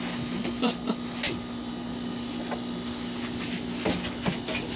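Wooden boat cabinet being handled and shifted as it comes free, knocking a few times: sharp knocks about a second in and again near the end, over a steady low hum.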